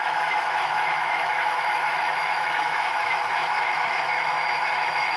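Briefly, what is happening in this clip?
HO scale model coal train rolling past: a steady clatter of the hopper cars' wheels on the track, over the low, even diesel engine sound from the GE C39-8 locomotive's LokSound decoder.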